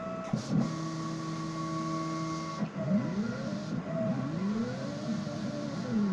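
Vinyl cutter plotter's stepper motors whining as the cutting head and roller drive move. For about two seconds they hold a steady pitch, then a series of whines sweeps up and down as the head speeds up and slows down.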